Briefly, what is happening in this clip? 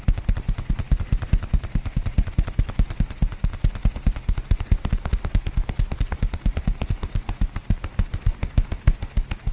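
Hands massaging a bare back and shoulder close to a sensitive microphone.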